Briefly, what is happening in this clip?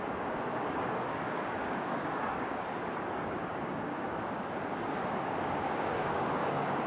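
New York City Subway 1 train (R62/R62A stock) pulling into the station, a steady running noise that grows slowly louder.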